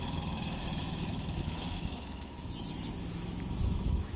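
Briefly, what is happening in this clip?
Golf cart driving across grass.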